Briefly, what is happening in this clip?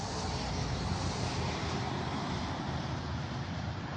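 Steady road traffic.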